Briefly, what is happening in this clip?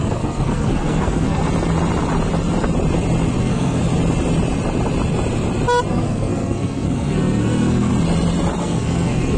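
Motorcycle engine running under way on a winding road, with wind noise over the microphone.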